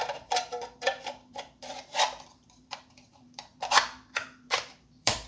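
A 3D-printed plastic battery insert holding 18650 cells is pushed and worked into a metal M4 airsoft magazine shell. It gives irregular clicks, knocks and rubbing, with the sharpest knocks about three and a half seconds in and just before the end.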